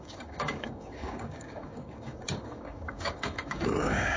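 Scattered light clicks and taps, with a louder rustling scuffle starting about four seconds in.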